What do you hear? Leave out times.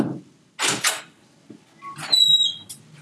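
A few short scuffing noises.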